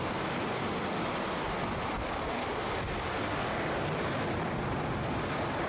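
Airbus A330-300 twin-engine wide-body jet rolling on the runway, its engines making a steady, even rush of jet noise.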